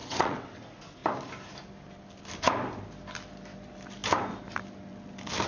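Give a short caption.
A large chef's knife chopping a pile of leafy greens on a cutting board.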